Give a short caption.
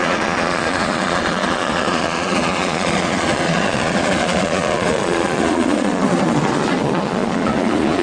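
Gresley V2 three-cylinder steam locomotive 4771 'Green Arrow' approaching under steam with a train of teak coaches, growing steadily louder as it nears and passes.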